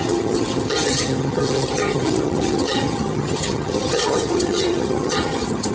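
Metal spoon scraping and knocking against a stainless-steel pan, about once a second, while stirring dried red chillies frying in oil, over a light sizzle.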